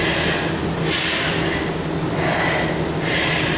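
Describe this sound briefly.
A woman breathing hard from the effort of dumbbell snatches.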